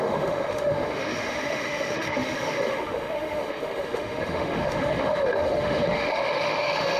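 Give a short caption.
A boat engine droning, heard underwater through the camera housing.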